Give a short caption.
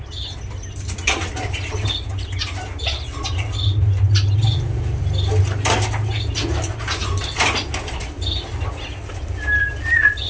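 Quail in a pen: a couple of short chirps and light rustling of the birds and their surroundings over a steady low rumble on the microphone, with scattered small clicks.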